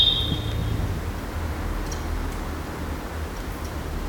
Abandoned camp. The building with dining-room. Scaterred trash, broken windows...
Klaipėdos apskritis, Lietuva, 21 July